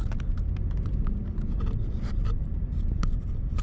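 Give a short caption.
Steady low rumble of a car's engine and road noise heard inside the cabin as it moves slowly in traffic, with scattered light clicks and knocks.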